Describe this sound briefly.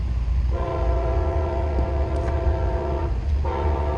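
Locomotive air horn sounding a series of long and short blasts, in the long-long-short-long manner of a train whistling for grade crossings as it approaches, over a steady low rumble.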